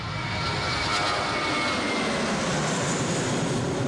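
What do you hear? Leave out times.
Airbus A320 jet airliner passing low overhead on approach, landing gear down.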